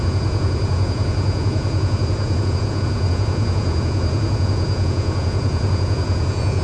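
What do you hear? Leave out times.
Zanussi washing machine's drum motor speeding up into a spin.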